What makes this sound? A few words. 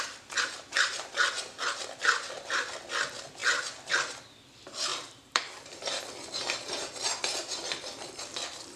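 spoon stirring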